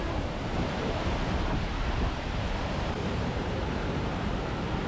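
Steady rush of a waterfall pouring into a rocky pool and white-water rapids, with wind buffeting the microphone.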